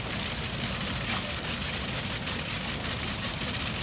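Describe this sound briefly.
Large piston aircraft engines running on test trailers, a radial and a Rolls-Royce V12, making a loud, continuous drone.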